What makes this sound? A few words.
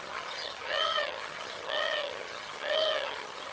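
cat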